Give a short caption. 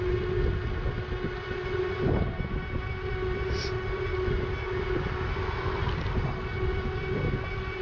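Electric bike motor whining at a steady pitch under way.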